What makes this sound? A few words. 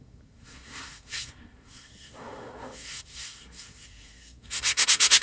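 hand saw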